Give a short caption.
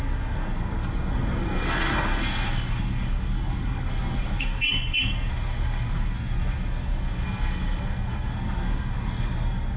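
Steady low road and engine rumble of a car driving along a street.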